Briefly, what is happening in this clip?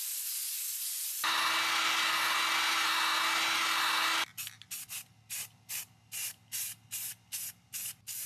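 Spray paint hissing as black semi-gloss is sprayed onto refurbished parking-brake brackets. A few faint clicks come first.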